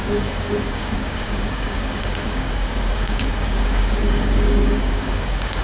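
Computer mouse clicking three times, each click a sharp double tick of button press and release, a second or two apart, over a steady low electrical hum.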